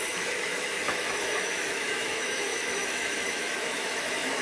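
Electric hand mixer running steadily, its beaters whisking thin crepe batter in a metal pot.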